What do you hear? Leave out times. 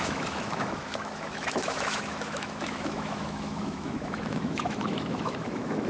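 Kayak paddle strokes: the blade dipping and splashing in the sea.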